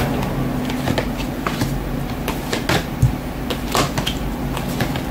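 Tarot cards being dealt and laid down on a table one after another: faint soft taps and flicks of card on card, with a few sharper clicks about three and four seconds in.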